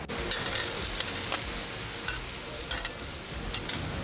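Sausages sizzling on a portable gas grill: a steady hiss with scattered small pops and crackles.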